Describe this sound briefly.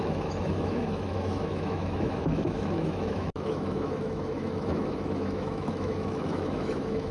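Steady running of bakery machinery: a motor hum with an even whirring drone, broken by three short dropouts.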